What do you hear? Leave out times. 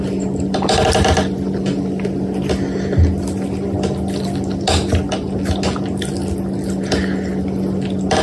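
Mukbang eating sounds of a person chewing pounded yam and black soup.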